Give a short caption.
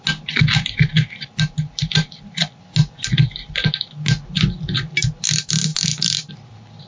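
Small metal spark plugs being fitted into a miniature Toyan V8 model engine: sharp metallic clicks and taps as they are seated by hand.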